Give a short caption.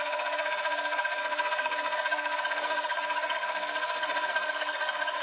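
CNC router spindle running and cutting through 40 mm MDF: a steady, unbroken whine made of several held tones over a hiss of cutting and dust extraction.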